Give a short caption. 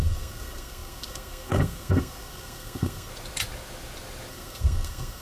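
Scattered clicks and light knocks from handling small 3D-printed plastic printer parts and a screwdriver on a wooden tabletop.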